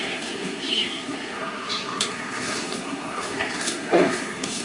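Wet squishing of fingers mixing rice with prawn malai curry on a steel plate, with sharp wet clicks and smacks of eating. A short louder sound comes about four seconds in.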